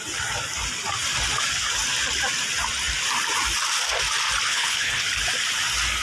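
Shallow river water splashing and trickling around people wading, with one louder splash about three and a half seconds in.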